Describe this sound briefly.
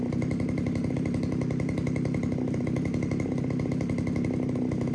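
StrikeMaster ice auger's two-stroke engine running while its carburetor mixture screw is turned in and out to lean or richen the fuel mix.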